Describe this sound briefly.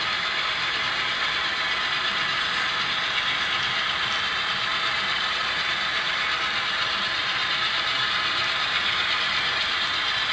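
A model railroad train of diesel locomotives and grain hoppers running steadily, its mechanical running sound growing slowly louder as the train draws closer.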